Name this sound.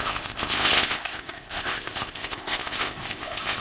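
plastic bag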